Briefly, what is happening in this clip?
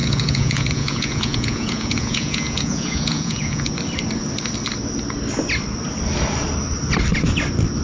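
Insects trilling steadily on one high note, with scattered faint clicks.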